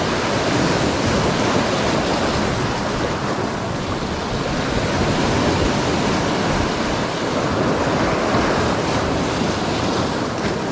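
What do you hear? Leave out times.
Atlantic surf breaking and washing over a low rock shelf, a steady rush of water that swells and eases with each wave.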